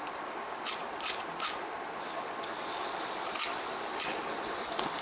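Butane soldering iron being lit: three sharp igniter clicks about a second in, then butane gas hissing steadily from about three seconds on, with two more clicks over the hiss.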